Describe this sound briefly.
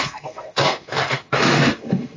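Hands handling a hockey card box and packs: scattered short scuffs and rustles.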